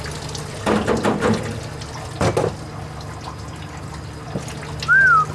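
Automatic transmission fluid dripping from a transmission pan, with tool and metal clatter about a second in and one sharp knock about two and a half seconds in. A short chirp sounds near the end over a steady low hum.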